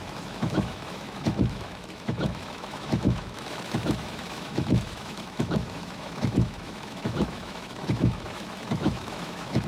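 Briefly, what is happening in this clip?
Heavy rain hissing on a car's windshield and body.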